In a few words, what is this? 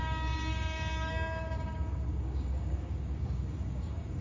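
train horn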